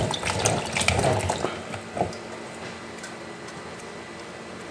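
Water running from a tap and splashing in a sink, with a few light knocks, stopping about two seconds in.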